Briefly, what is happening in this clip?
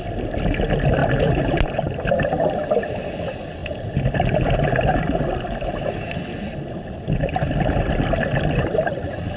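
Underwater sound heard through a camera's waterproof housing.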